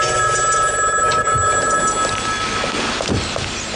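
Desk telephone ringing, one long ring of about three seconds, followed by a sharp thump a little after three seconds in.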